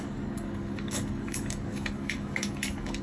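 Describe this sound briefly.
Hand mixing rice and gravy in a stainless steel bowl.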